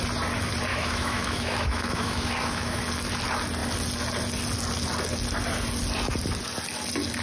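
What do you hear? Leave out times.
Melted butter bubbling and sizzling in a pan as spices are stirred into it with a spatula, with a steady crackle and a few sharp clicks of the spatula against the pan.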